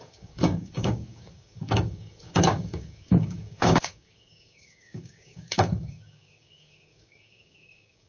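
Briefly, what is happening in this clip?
Irregular knocks and thuds, about a dozen in all, from a heavy battery cable, its copper lug and hand pliers being handled and set down on a work table.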